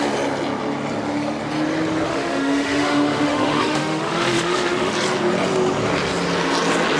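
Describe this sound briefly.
Race cars' engines running at full throttle around a short oval track.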